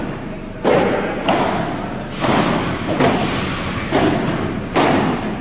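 Padel rally: about eight sharp hits of the ball off paddle rackets and the court, roughly one a second, each ringing out briefly in a large indoor hall.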